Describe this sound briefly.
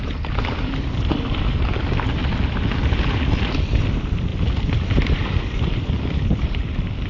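Wind buffeting a GoPro microphone as a Kona Honzo CR carbon hardtail mountain bike descends a dirt trail at speed, a deep, steady rumble mixed with tyre noise on the dirt and scattered knocks from the bike.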